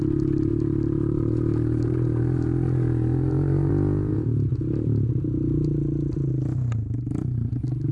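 Kawasaki KLX110 pit bike's small four-stroke single-cylinder engine running under throttle on a dirt trail. It holds a steady pitch for about four seconds, wavers as the throttle changes around the middle, then steadies again. A few rattling knocks come in the second half.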